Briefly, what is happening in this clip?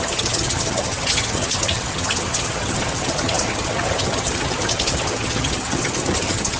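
Hard rain falling steadily, a continuous patter of many drops with scattered sharper, louder drop hits.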